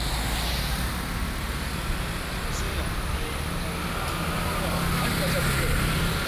Kailan Rd., Toucheng Township - soundwalk
Walking through the streets in different, Traditional market town, Very hot weather, Traffic Sound
7 July, ~10:00